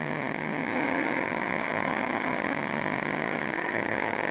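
Road-racing motorcycle engines running at high revs around the circuit, a loud, steady sound whose pitch slowly shifts as the bikes go by.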